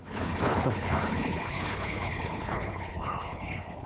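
Motorcycle engine running at low speed. A short rev about half a second in falls quickly away.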